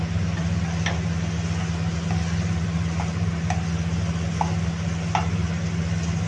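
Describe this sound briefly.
Steady low mechanical hum with a faint hiss underneath, and a few light clicks of a spatula against a nonstick frying pan as chicken is stirred.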